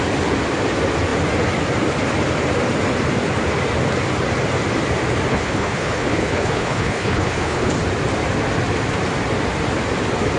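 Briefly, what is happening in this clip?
Rain falling steadily on a paved lot and parked cars, a constant hiss of water.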